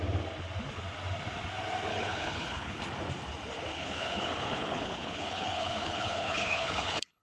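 Steady motorcycle engine and wind noise heard from the pillion seat while riding, cutting off abruptly near the end.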